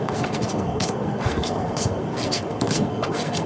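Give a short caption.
Oracle cards being flipped through one at a time by hand.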